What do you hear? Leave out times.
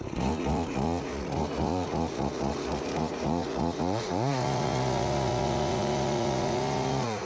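Stihl 044 two-stroke chainsaw cutting into a fallen tree trunk.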